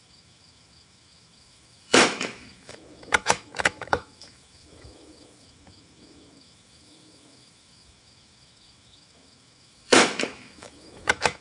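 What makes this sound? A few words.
rifle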